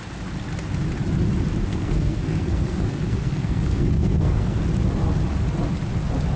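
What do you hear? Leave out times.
Rainstorm soundtrack: steady rain with rolling thunder.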